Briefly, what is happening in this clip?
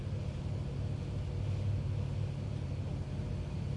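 Ferry's engines droning steadily, under a strong rush of wind buffeting the microphone and water rushing along the hull.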